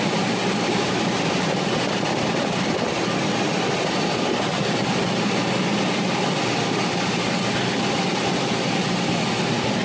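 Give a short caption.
Steady drone of a light single-engine airplane's piston engine and propeller, heard from inside the cabin.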